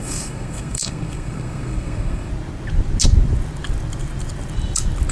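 Three sharp little clicks about two seconds apart, and a few fainter ticks, from brittle baking-soda sugar candy (dalgona) being picked at with a needle and held to the mouth.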